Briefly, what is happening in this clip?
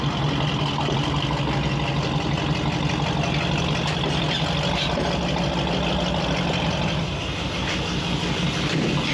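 Tow truck's engine running steadily at low speed while towing, a steady low hum with a few light knocks.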